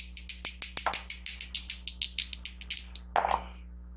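A d12 and a d6 rattling: a quick, even run of sharp clicks, about eight a second, that thins out and stops about three seconds in.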